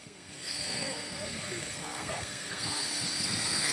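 Indistinct voices talking over steady construction-site machine noise. A high-pitched whine comes in about a second in, after a quieter start.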